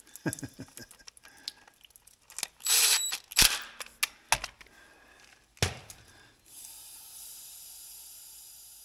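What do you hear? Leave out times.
Scattered knocks and clanks of metal tools and parts being handled.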